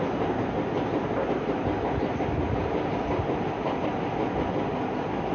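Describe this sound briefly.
Steady background noise: an even, continuous rush with a few faint scattered ticks.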